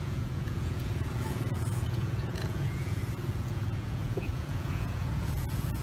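Steady low motor rumble, like nearby traffic or an engine running, with a few faint taps as a spoon cracks the shell of a boiled duck egg.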